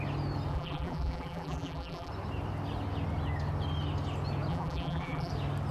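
A steady low hum runs throughout, with small birds chirping now and then above it.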